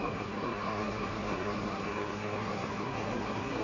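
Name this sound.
jet ski engine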